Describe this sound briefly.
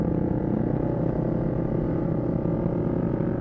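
Motorcycle engine heard from the rider's own upgraded Yamaha Vixion, a single-cylinder, running steadily while riding in a group of motorcycles.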